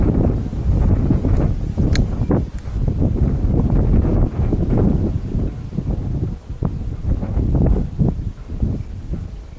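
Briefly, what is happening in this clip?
Wind buffeting the microphone in uneven gusts, with a few faint clicks.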